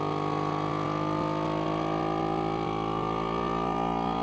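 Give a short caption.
Electric countertop vacuum sealer's pump running, drawing the air out of a plastic bag of lentils before sealing.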